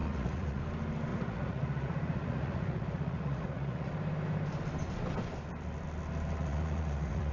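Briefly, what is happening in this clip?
Scania N94UD double-decker bus under way, heard on board: the engine drones loud and steady over road noise, its pitch stepping up and down several times as the bus speeds up and slows.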